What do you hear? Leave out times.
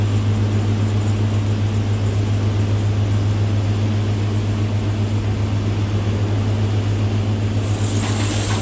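Heavy logging machinery running, chiefly the wood chippers and the log loader's diesel: a loud, steady, deep drone.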